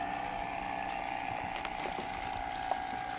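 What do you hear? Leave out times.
Flyzone Switch RC floatplane's electric motor and propeller running as a steady whine while the plane runs across the water on its floats.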